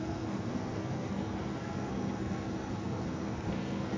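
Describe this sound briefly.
Steady hiss and hum of hose-fed paint-spraying equipment and shop machinery while an aircraft fuselage is spray-coated.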